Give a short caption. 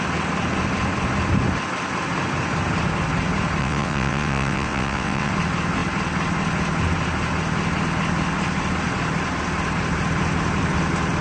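Ford F-550 Super Duty dump truck idling with a steady low hum while its raised dump bed lowers.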